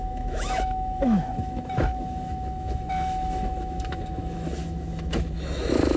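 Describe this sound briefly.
Steady low hum inside a car cabin, with clothing rustling as a jacket is pulled off.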